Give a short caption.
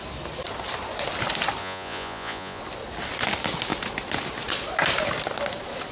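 Dry sticks and twigs cracking and snapping as they are handled among dead branches, with faint rustling in dry leaf litter.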